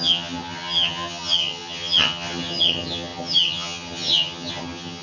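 A bird calling steadily, a short high chirp that slides downward, repeated about three times every two seconds.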